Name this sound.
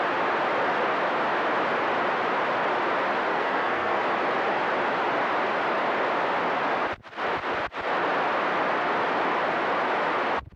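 radio static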